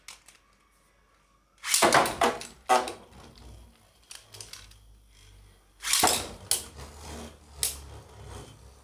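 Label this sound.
spinning top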